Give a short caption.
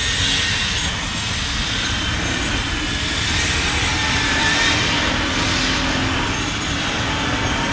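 Five-inch FPV quadcopter with 2306 brushless motors spinning doubled-up 8-blade ducted props (64 blades in all) on 4S: a whirring whine that rises and falls with the throttle.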